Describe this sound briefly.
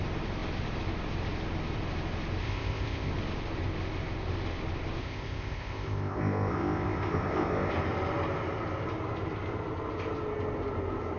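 RVI PR 100.2 city bus heard from inside the passenger cabin while driving: a steady low diesel drone with road and body rattle noise.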